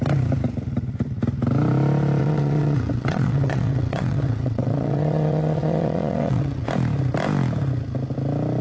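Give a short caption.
Custom 300cc big-bore, stroker-crank Honda Grom single-cylinder engine idling through an aftermarket exhaust.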